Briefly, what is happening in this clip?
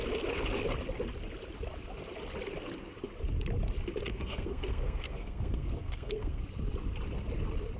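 Water sloshing and splashing against shoreline rocks as a large striped bass is grabbed by hand and lifted out, with scattered knocks of handling, under a low wind rumble on the microphone.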